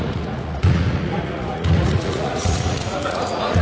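A basketball being dribbled on a hardwood court: several bounces about a second apart.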